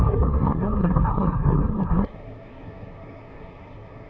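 Field cultivator pulled through corn-stalk residue, heard up close at the implement: a loud, rough rush of shanks and sweeps working the soil. A little over two seconds in it cuts off suddenly, replaced by the much quieter steady hum of the tractor cab with one steady tone.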